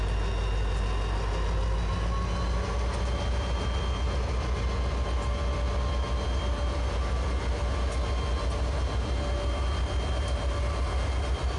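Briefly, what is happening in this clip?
EMD SD40-2 diesel-electric locomotives, each with a 16-cylinder turbocharged EMD 645 engine, passing close by at low speed with a deep, steady engine rumble.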